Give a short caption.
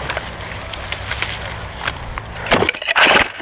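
Handling noise from a helmet-style action camera: knocks, rubbing and scraping as it is moved about among bushes.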